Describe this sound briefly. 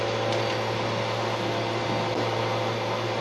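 Vacuum cleaner running with a steady motor hum.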